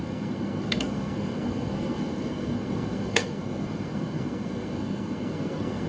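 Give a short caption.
Steady low room hum with three brief sharp clicks.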